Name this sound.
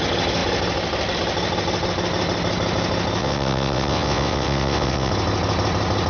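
hydraulic breaker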